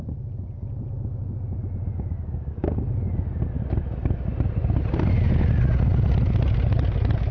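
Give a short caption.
Harley-Davidson Breakout's V-twin engine revving and pulling away through the gears, dropping in loudness with each shift as it goes.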